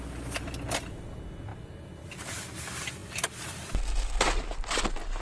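Car interior road noise, a steady low hum with a few clicks. About three and a half seconds in it cuts abruptly to loud wind buffeting the microphone outdoors, with several sharp clicks.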